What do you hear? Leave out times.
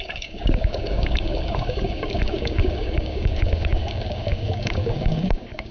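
Muffled underwater water sound picked up by a GoPro in its waterproof housing: water moving and gurgling, with a few gliding swishes.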